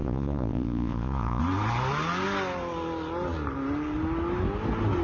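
Ferrari 488's twin-turbo V8 revving hard as the car accelerates away, its pitch climbing steeply, dropping at a gear change about three and a half seconds in, then climbing again.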